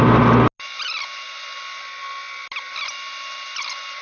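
Metal lathe running while a single-point threading tool cuts a 14 TPI thread on a metal shaft, peeling off a stringy chip. The sound drops off abruptly under a second in, then carries on quieter as a steady whine with a few short squeaky chirps.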